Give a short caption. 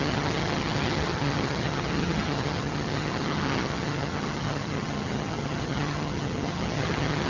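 Rough sea surf breaking and washing ashore continuously, swelling in surges as waves break.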